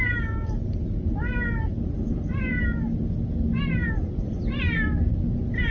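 A kitten meowing repeatedly, about once a second: six high-pitched cries, each falling in pitch.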